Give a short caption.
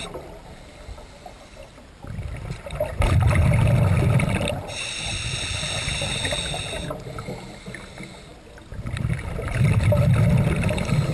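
Scuba diver breathing through a regulator underwater.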